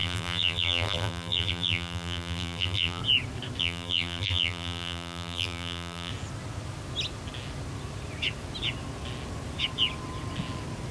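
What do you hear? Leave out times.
Purple martins calling.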